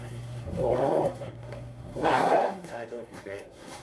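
A large dog barking twice, two rough, loud barks about a second and a half apart.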